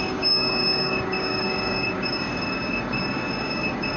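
Sturdy SA-230FA tabletop autoclave's buzzer beeping: a high tone repeated in pulses with short gaps. The buzzer signals that the exhaust phase is over and the cycle is moving on to drying.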